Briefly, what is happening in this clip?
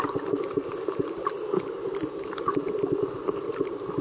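Underwater ambience heard through the camera: a steady muffled water noise with a dense, irregular crackle of sharp clicks throughout.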